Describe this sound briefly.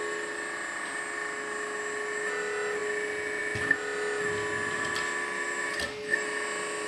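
Hydraulic pump of a 1/14-scale metal RC excavator (LESU Aoue ET26L) whining steadily, its tone stepping up and down as the boom and arm cylinders are worked, with a few sharp clicks.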